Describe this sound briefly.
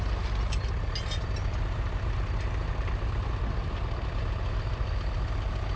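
1963 McCormick International B414 tractor's 2.5-litre four-cylinder diesel engine running steadily, with a strong low rumble.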